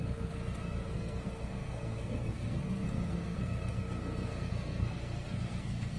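Car engine idling steadily, an even low rumble.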